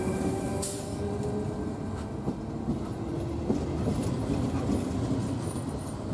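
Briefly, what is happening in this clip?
A train passing by for the whole stretch: a steady rolling rumble of wheels with a rapid, irregular clatter of clicks over the rail joints.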